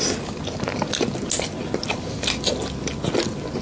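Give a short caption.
People biting and chewing crispy breaded fried chicken and chicken nuggets, the crust crunching and crackling in irregular bites.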